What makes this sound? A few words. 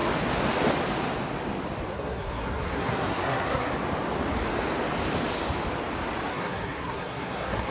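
ocean waves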